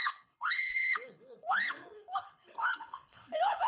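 Women shrieking and crying out in high, rising voices, with one long held scream about a second in, amid laughter.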